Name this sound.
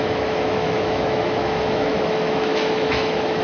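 vacuum cleaner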